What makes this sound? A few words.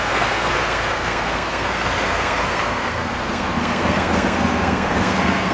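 waves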